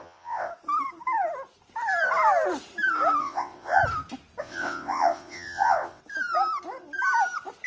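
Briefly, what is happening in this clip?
18-day-old Dalmatian puppies crying.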